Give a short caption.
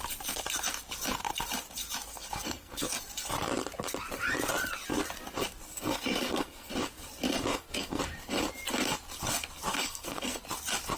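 Ice being crunched and chewed close to a clip-on microphone: a dense, unbroken run of crisp crackling bites.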